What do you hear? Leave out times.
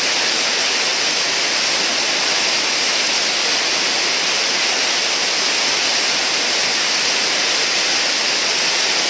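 Whitewater churning through a river hole, a steady rushing roar of foaming water.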